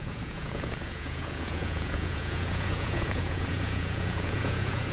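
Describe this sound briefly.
BMW F 850 GS parallel-twin motorcycle engine running at steady low revs while riding.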